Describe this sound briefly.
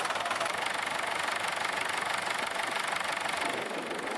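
Vintage tractor diesel engine idling steadily.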